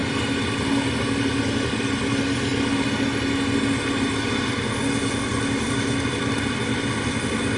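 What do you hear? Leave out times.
Handheld butane torch burning with a steady hiss.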